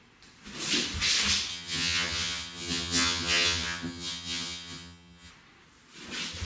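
Feet in socks dragged across a wooden floor during waltz steps, making a string of rubbing swishes with a short lull past the middle. This is the sound of feet that slide along the floor instead of being lifted.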